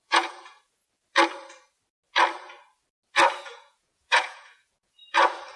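Interval timer's countdown ticks: a sharp clock-like tick once a second, six times, each dying away quickly, counting down the last seconds of a work interval.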